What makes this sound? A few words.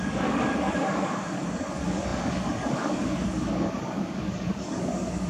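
machinery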